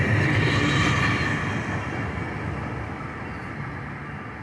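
Metrolink bilevel passenger cars rolling past on the rails as the train pulls out of the station, a steady wheel-on-rail rumble that fades as the last car moves away.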